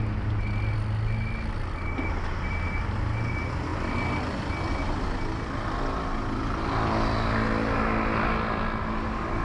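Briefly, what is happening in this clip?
Street traffic: several motor vehicles pass one after another, their engine note rising and falling, over a steady low rumble.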